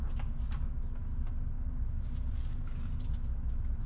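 Steady low hum with a few faint clicks. Near the end comes a sharp snap, then rustling, as the paper target is handled at the target carrier's clip.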